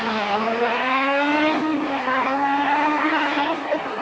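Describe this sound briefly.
Open-wheel-style sports-prototype race car's engine driven hard up a hillclimb course: the revs climb through each gear and drop back sharply at every upshift or lift for a corner, over and over.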